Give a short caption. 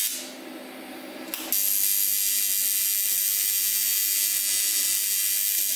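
AC TIG welding arc on aluminum, a steady buzzing hiss. The torch is run without filler as a cleaning pass, to boil contamination out of a crack in an aluminum wheel rim.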